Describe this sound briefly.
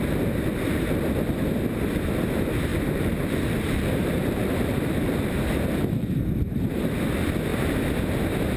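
Steady wind rush buffeting a helmet-mounted camera on a Yamaha Ténéré motorcycle riding a gravel track. The bike's engine and tyres make a low, even rumble underneath.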